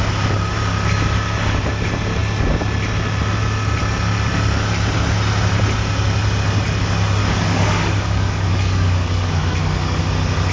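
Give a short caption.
Honda Transalp's 755 cc parallel-twin engine running steadily under way.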